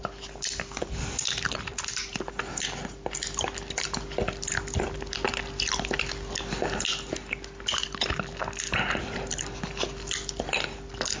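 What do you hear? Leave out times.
Close-miked wet mouth sounds of fingers being licked and sucked clean of coconut yogurt: a continuous run of sharp lip smacks and tongue clicks.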